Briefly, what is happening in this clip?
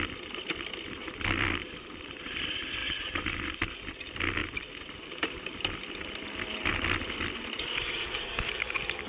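Bicycle riding through city traffic: steady road and tyre noise with frequent clicks and rattles from the bike, and the engines of nearby cars and vans.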